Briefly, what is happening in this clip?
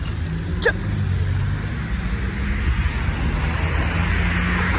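Steady low outdoor rumble.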